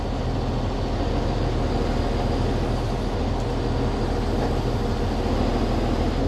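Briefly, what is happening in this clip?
Timber truck's diesel engine running steadily at raised revs, driving the hydraulic pumps.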